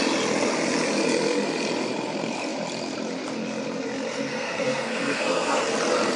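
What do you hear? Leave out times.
Several quarter midget race cars' small single-cylinder Honda engines running together as the pack laps the oval.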